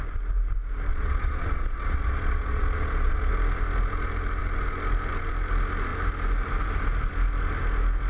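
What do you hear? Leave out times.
Go-kart engine running hard, heard from onboard while lapping, its pitch rising and falling gently with the throttle through the corners.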